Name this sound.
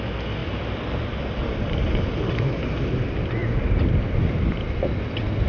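wind noise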